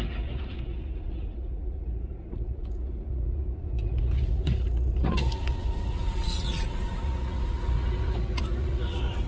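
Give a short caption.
Steady low rumble of a car heard from inside its cabin, with a few short knocks and clicks.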